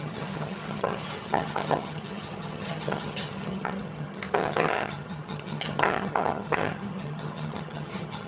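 Aluminium-can fan capacitors clinking and clattering as they are put down on a bench, in a cluster of knocks about four to six and a half seconds in. A steady low hum runs underneath.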